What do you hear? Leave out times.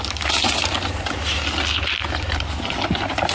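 Large plastic bag crinkling and rustling as it is handled and rubbed against a horse. It comes in several faint bouts.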